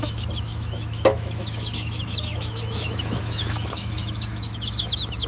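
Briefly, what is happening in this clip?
Flock of small birds and chickens chirping and clucking.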